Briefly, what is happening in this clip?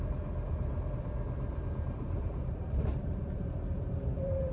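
Scania Citywide LFA articulated city bus under way, heard from inside the passenger cabin: a steady low engine and road rumble.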